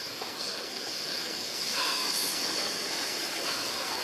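Steady wash of surf, an even hiss with no distinct wave breaks standing out.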